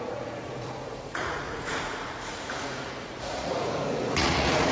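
Table tennis ball clicking off bats and table in a rally, about one stroke every half second. Near the end comes a sudden, much louder noise.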